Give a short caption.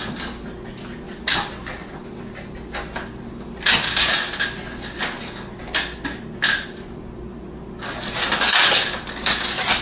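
Plastic M&M candy tubes clattering and knocking on a tile floor as a Border Collie puppy noses and paws at them. The clicks and knocks come in scattered clusters.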